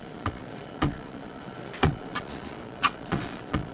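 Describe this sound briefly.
Chef's knife cutting around an avocado on a wooden cutting board: about ten sharp, irregular clicks and taps as the blade works through the pebbly skin and around the stone while the fruit is turned.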